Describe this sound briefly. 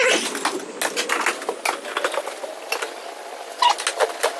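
Hand torque wrench ratcheting in short clicks as the beadlock ring bolts are tightened around the wheel to a 25 lb-ft spec.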